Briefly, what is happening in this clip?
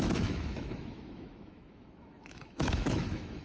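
Aerial fireworks shells bursting in a steady sequence.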